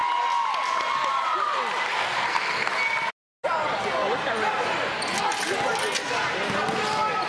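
Basketball game sounds on a hardwood court: sneakers squeaking in many short curving squeals and a basketball bouncing, over the voices of players and spectators. The sound drops out completely for a moment near the middle.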